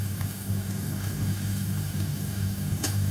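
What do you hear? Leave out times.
Onion, green chillies and freshly added chopped carrot, cabbage and capsicum sizzling steadily in hot oil in a pan.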